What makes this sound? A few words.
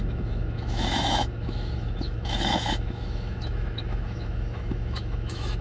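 slurping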